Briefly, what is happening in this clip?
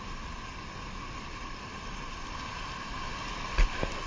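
Wind and water noise on a small fishing boat, with a steady hum underneath and scattered knocks.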